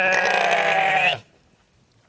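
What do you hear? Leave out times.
Sheep bleating: about eight separate baas of differing length, several with a wavering, quavering pitch, split by short quiet gaps, with a longer lull before the last few calls.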